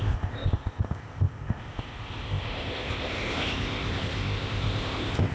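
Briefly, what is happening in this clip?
Road traffic close by.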